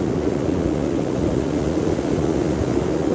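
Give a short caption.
Steady seaside noise of surf breaking along a sandy shore, mixed with wind, an even rush with no single wave standing out.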